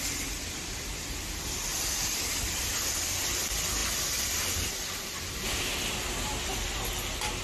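Steady street noise of traffic on wet roads, with wind rumbling on the microphone.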